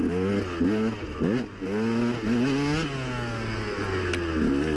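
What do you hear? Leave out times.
2009 KTM 125 EXC's two-stroke single-cylinder engine under way, fitted with an aftermarket KTM Racing exhaust.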